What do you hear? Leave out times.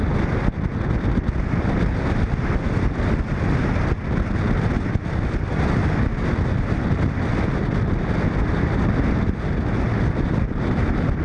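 Steady rush of wind and road noise from a moving 1941 Chevrolet, heard from a camera mounted on its side, with wind buffeting the microphone.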